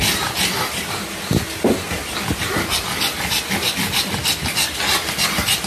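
Pug in labour panting rapidly, about three to four quick breaths a second, with a few brief louder thumps.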